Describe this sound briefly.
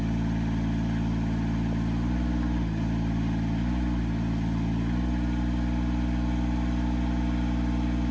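Engine of an Altec AT37 tracked backyard lift running steadily.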